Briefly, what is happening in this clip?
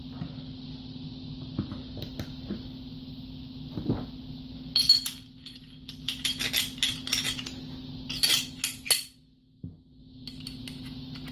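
Scattered clicks, knocks and clatter of a Smith & Wesson M&P45 Shield pistol's parts being handled and fitted back together: barrel and recoil spring assembly into the slide, slide onto the frame. A steady background hum runs underneath.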